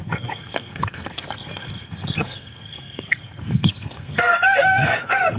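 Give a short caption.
A flock of young chickens pecking at feed in a tray: many quick clicks of beaks on the grain and tray, with short high peeps and clucks.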